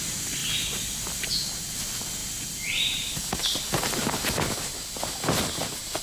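Footsteps moving through jungle undergrowth, starting about halfway in, over a jungle background with a few short, high bird chirps.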